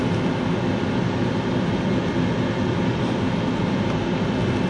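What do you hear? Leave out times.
CEM Discover-S microwave digestion system running during a heating hold at about 150 °C, a steady, even fan-like hum.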